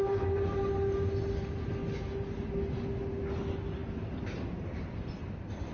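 Freight train cars rolling past with a low rumble of wheels on rail, and a steady single-pitched wheel squeal that fades away about four seconds in.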